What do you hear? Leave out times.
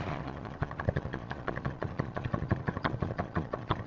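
Sewing machine running and stitching through paper, with a fast, even patter of needle strokes.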